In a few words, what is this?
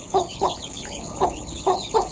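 chicken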